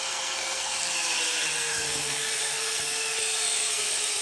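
Electric angle grinder with an abrasive disc grinding the end of a metal tube held in a vise: a steady motor whine over a harsh grinding hiss, the motor note sagging slightly about one and a half seconds in as the disc bites.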